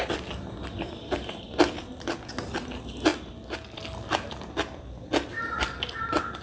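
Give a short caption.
Close-miked eating sounds from a person eating rice and mutton curry by hand, with chewing and many short sharp clicks throughout.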